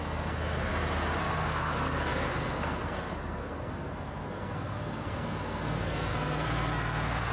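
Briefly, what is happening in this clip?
Heavy military trucks driving past close by: diesel engines and tyres on asphalt.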